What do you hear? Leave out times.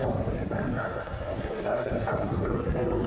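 Indistinct background talking from people nearby, with wind noise on the microphone.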